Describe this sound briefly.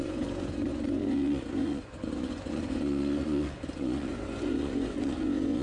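Beta 300RR two-stroke dirt bike engine being ridden, its pitch rising and falling again and again as the throttle opens and closes.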